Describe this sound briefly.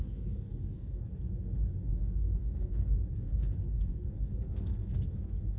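Steady low rumble of tyre and road noise inside a Tesla's cabin on a wet road, with no engine sound, and faint scattered ticks over it.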